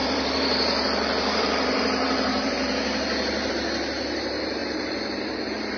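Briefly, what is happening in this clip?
Heavy diesel cane-hauling trucks running under load.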